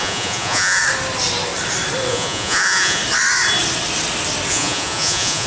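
Crow cawing: four short caws, one at the start, one about half a second in, and two close together around three seconds in, over a steady outdoor background.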